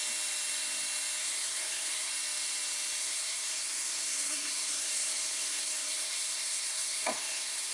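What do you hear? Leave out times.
Steady whirring hiss with a low hum from a powered-on Ultimaker 2 3D printer's cooling fans, broken by a few sharp knocks and clicks.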